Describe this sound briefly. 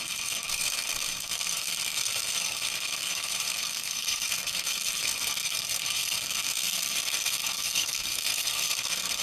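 Wire-feed (MIG) welding: a steady crackling, sizzling arc as a caliper mounting bracket is welded onto a rear axle housing.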